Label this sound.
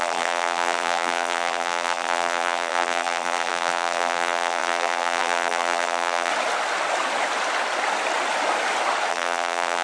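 running water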